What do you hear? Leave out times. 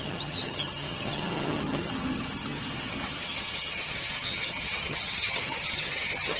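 2-inch-scale live-steam Shay locomotive blowing off steam with a steady hiss as it moves off.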